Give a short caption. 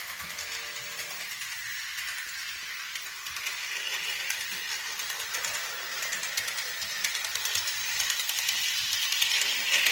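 HO scale model train running along its track.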